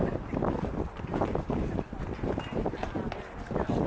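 Indistinct talking of people, with wind noise rumbling on the microphone.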